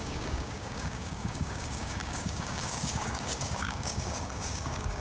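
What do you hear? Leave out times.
Hoofbeats of a pony trotting on grass turf: soft, irregular thuds and clicks.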